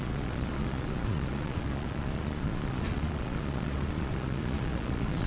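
Steady hiss of classroom background noise with a low hum beneath it, no speech.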